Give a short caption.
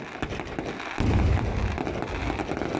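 Fireworks display.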